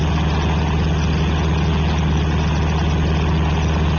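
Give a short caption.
De Havilland Canada Beaver's piston engine and propeller idling steadily.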